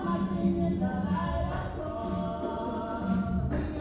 Christuskirche, Hamm, Germany - Blessing the Afrika Festival...
… we are at the community hall of a Lutheran church, the “Christuskirche”, in Hamm West… a large very colourful audience is gathered here… many in African attire… inside the hall, the opening of the Afrika Festival is reaching its peak… Yemi Ojo on the drum performs a traditional Yoruba blessing for this day… two women pick up and join in with “native” and Christian African songs, Yvonne Chipo Makopa and Godsglory Jibrill-ellems… it’s the Yes Afrika Festival 2014…